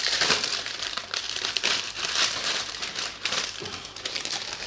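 Clear plastic bags holding model-kit runners crinkling and crackling as they are handled. The crinkling thins out near the end.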